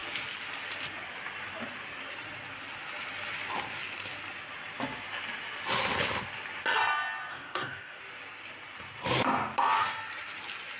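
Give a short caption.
A plastic bag of sticky jaggery being squeezed and worked by hand, the plastic crinkling steadily.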